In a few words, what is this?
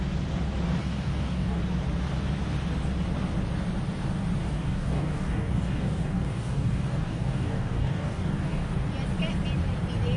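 boat engine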